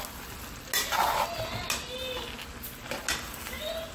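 A metal serving spoon scraping through cooked rice and knocking against the side of an aluminium caldero as the rice is turned over, with a few sharp clinks at about one, two and three seconds in.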